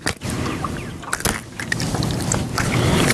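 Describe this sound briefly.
Scattered small clicks and taps over a faint hiss as a freshly landed crappie is handled and unhooked.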